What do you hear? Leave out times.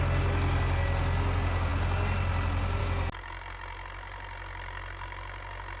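Belarus MTZ-82 tractor's four-cylinder diesel engine running steadily under load while pulling a three-furrow plough. It is loud and close.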